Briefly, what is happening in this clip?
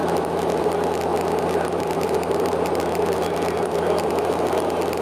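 Bombardier Dash 8-Q400 turboprop engines and propellers droning steadily, heard from inside the passenger cabin, with a constant low hum under the noise.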